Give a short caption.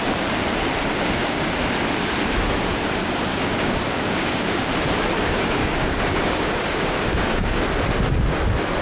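Floodwater rushing steadily through a roadside ditch.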